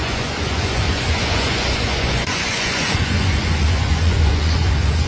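Traffic driving through a flooded street, tyres hissing and splashing through standing water. About two and a half seconds in it changes to a steady rush of muddy floodwater with a heavy low rumble under it.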